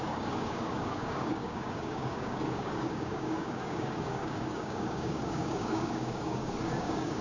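Small open-car park train running steadily along its track, heard from a rear passenger car: an even running noise of the train's wheels and drive.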